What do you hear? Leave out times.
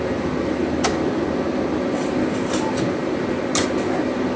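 Steady hum of the linear amplifier's air-cooling fan.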